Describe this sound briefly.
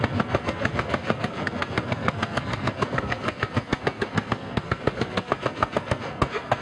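Aerial fireworks display.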